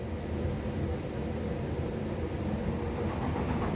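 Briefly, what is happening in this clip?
Frecciarossa 1000 high-speed electric train approaching along the platform, its running noise growing steadily louder.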